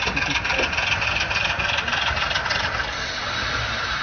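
Model diesel switcher locomotive running through the yard, with a steady diesel engine running sound and a light rattle of its wheels on the track.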